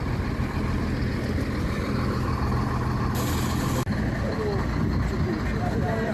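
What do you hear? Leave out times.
Fire engine running steadily at idle, its pump feeding a hose.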